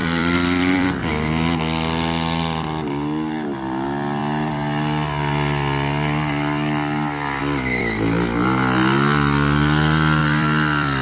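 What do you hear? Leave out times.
Honda Grom's swapped-in CBR250R single-cylinder engine revving hard and repeatedly, its pitch rising and falling as the rider works the throttle through stunts and drifts.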